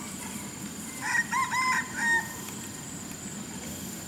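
A rooster crowing once, a call of several linked notes about a second long, starting a little over a second in.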